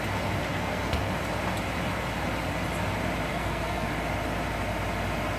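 Steady engine hum and tyre noise heard from inside a vehicle's cab while it drives on a snow-covered road.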